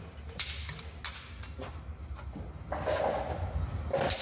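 Hand tube bender clicking and creaking as it bends a metal power-steering pressure line. There are a few sharp clicks, then a longer creak about three seconds in and a loud click near the end.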